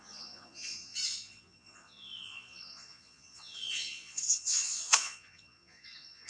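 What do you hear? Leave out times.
Forest ambience: scattered short high-pitched chirps and squeaks from animals, some gliding in pitch.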